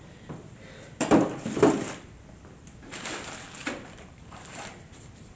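Unboxing packaging being handled: two sharp knocks about a second and a half and one and a half seconds in, then softer rustling as plastic-bagged cables are moved about.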